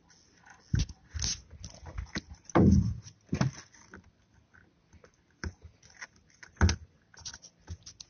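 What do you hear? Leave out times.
A wet fishing net being hauled by hand over the side of a boat while a fish is worked free of it: scattered rustling and crackling of the mesh, with a few sharp knocks against the boat.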